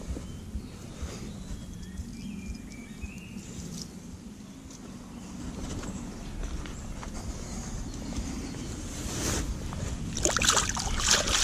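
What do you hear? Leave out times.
Handling and rustling noise on a body-worn action camera as a caught pike is held and moved by hand over grass.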